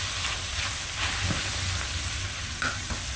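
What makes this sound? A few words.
frying food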